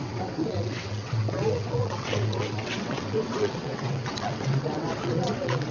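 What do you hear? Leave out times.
Many soft, wavering macaque calls overlap throughout, with scattered faint clicks and a steady low hum underneath.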